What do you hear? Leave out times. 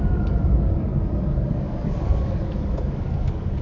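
Car engine and road noise heard from inside the cabin while driving, a steady low rumble with the engine note rising and falling a few times.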